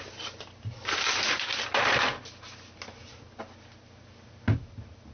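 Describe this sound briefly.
Paper and plastic packaging rustling and crinkling as a MacBook Pro is lifted out of its box. Later come two soft knocks as the laptop is set down on a wooden desk.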